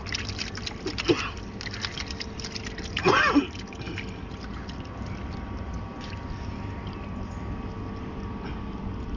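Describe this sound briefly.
Water sloshing and splashing as a fish trap is lifted out of the water beside a small boat.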